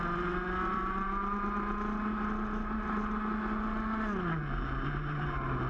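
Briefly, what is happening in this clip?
Two-stroke racing kart engine heard from onboard the kart, its pitch rising through acceleration and falling when the driver lifts for corners.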